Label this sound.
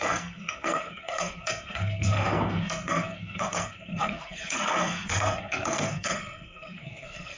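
ladle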